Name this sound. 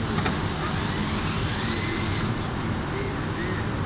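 workshop ambience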